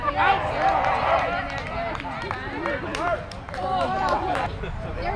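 Several people talking and calling out at once, indistinct and overlapping, busiest about half a second in.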